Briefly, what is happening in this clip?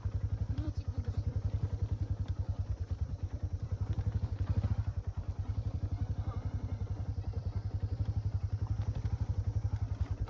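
Royal Enfield motorcycle engine running at low speed under load, pulling the bike over a rocky track with a steady, even beat.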